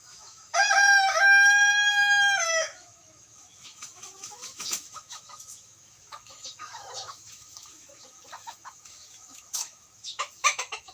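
Native ayam kampung rooster crowing once, a call of about two seconds that holds a steady pitch and drops at the end. It is followed by a few quieter short calls and scattered faint clicks.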